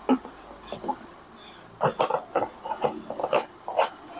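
Irregular sharp clicks and knocks of hard plastic as the lid of a white plastic insulated kettle is handled and twisted.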